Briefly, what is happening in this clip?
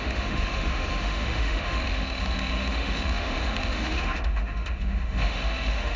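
Citroën 2CV cross car's air-cooled flat-twin engine running hard at racing revs, heard from inside the cabin under a dense noise of the car driving over the dirt track.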